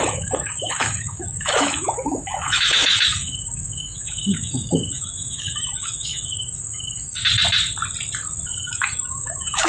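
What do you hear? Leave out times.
Repeated splashing on the surface of a weedy creek while a casting lure is retrieved for snakehead, in short bursts.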